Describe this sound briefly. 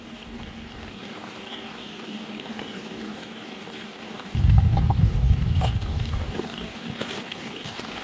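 Shallow stream water trickling steadily.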